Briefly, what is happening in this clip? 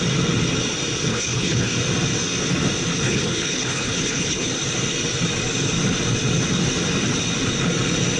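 A steady hiss runs throughout. Two faint clicks late on come as a knife works at fish on a plate.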